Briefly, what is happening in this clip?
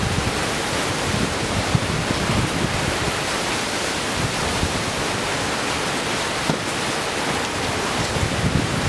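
Heavy rain and strong wind from a hurricane feeder band: a steady, loud hiss of downpour.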